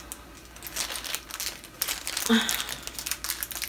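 Small plastic bags crinkling as they are handled, a run of light, irregular rustles and clicks.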